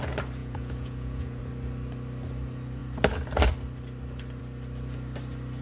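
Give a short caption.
Tarot cards being handled.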